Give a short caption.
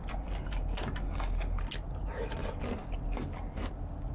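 Close-up chewing of crispy-coated fried chicken: many short, crisp crunches at an uneven pace.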